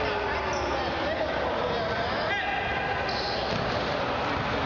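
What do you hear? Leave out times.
Basketball game in play on a hardwood gym floor.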